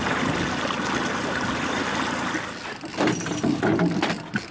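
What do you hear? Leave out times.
Steady rush of wind and water from a boat moving across the lake.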